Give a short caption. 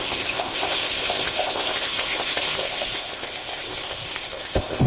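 Kitchen tap running into a sink while dishes are washed by hand.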